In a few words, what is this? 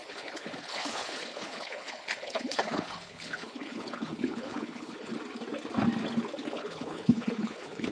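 water splashing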